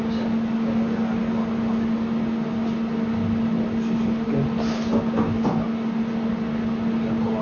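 Steady low electrical hum from the lab's equipment, one tone with a fainter higher overtone, with a few faint clicks and rustles over it.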